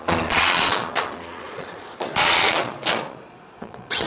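Rough rasping scrapes in several separate strokes: a longer one about half a second in, another a little after two seconds, and a few short ones near the end.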